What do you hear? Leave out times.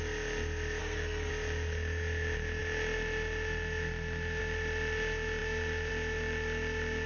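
Electric RC helicopter (Align T-Rex 550) heard from its onboard camera.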